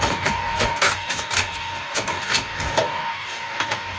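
Tarot cards being shuffled by hand: a quick run of light, irregular card clicks and flicks, thinning to a few scattered clicks in the second half.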